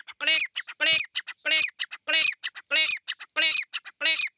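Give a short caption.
Grey francolin (desi titar) calling.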